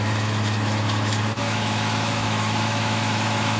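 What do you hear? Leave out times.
Tractor engine running steadily under load while pulling a field cultivator through worked soil, a strong constant low hum.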